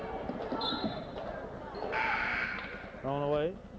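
A basketball bouncing on a gym's hardwood floor among the voices of players and spectators during a game, with a short high squeak about a second in and a loud shout that rises in pitch near the end.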